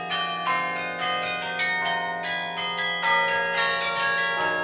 Carillon de l'abbatiale de St-Amand-les-Eaux - Abbatiale de St-Amand-les-Eaux
Abbatiale de St-Amand-les-Eaux
Maître carillonneur : Charles Dairay